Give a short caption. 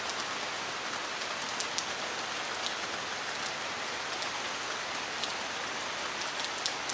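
Heavy rain falling steadily: an even hiss with scattered sharp ticks of individual drops.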